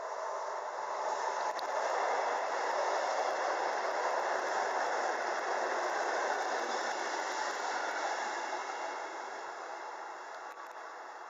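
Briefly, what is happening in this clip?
SNCB 'varkensneus' electric multiple unit passing close by.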